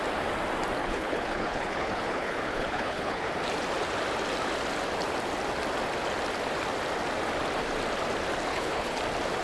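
River water rushing over rocks in shallow rapids, a steady even rush.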